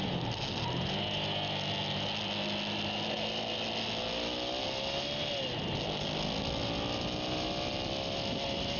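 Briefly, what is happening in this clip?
Ducati Monster S2R 800's air-cooled L-twin engine ridden hard on track, its note repeatedly climbing under acceleration and falling off on braking.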